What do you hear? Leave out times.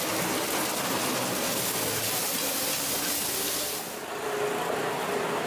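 Hoi tod, Thai crispy shellfish pancakes, sizzling in a wide pan of hot oil.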